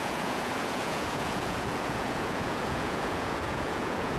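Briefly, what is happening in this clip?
Fast river rapids rushing steadily over rocks.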